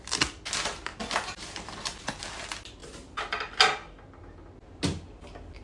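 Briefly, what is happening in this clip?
Plastic wrappers and small packets crinkling and clicking as they are handled and dropped into plastic and fabric storage baskets. Irregular rustles with sharp taps.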